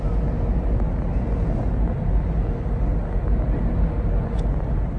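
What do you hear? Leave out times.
Steady low rumble of a ferry underway, with a faint steady hum over it.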